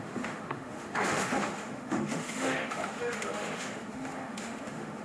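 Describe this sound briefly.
Knocks and clicks of a hand on a soda vending machine's buttons and front panel.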